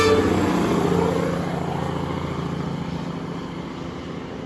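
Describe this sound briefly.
Trucks passing on a road and sounding their horns.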